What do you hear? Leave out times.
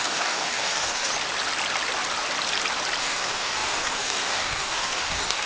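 Mountain stream trickling and splashing over small rock cascades into shallow pools: a steady rush of water.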